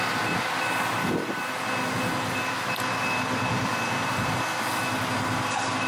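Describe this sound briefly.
Rail maintenance-of-way machines running on the track, a steady engine and wheel noise.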